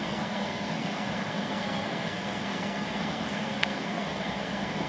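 Steady low hum with an even hiss, from a household appliance running, and one faint click about three and a half seconds in.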